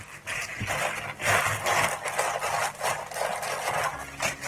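Thin plastic bags filled with minced pork crinkling and rustling in short, irregular bursts as they are handled and twisted shut.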